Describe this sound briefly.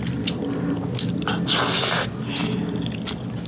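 Close-up eating sounds: biting into and chewing braised pork belly with preserved mustard greens.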